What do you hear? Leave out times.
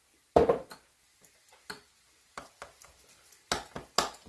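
Spoon, glass jars and a small syrup bottle clinking and knocking on a kitchen counter.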